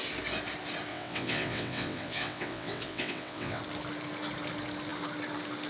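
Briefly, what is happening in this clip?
Metal spatula stirring and scraping chicken curry in a steel kadai, with scattered clicks against the pan over the hiss of the simmering liquid and a steady low hum.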